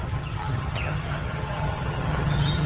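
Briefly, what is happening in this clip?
A small engine idling with a steady low pulsing rumble that grows gradually louder, with a few short bird chirps over it.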